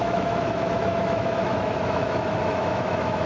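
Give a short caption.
Cessna 172N Skyhawk's four-cylinder Lycoming engine and propeller droning steadily, heard from inside the cabin.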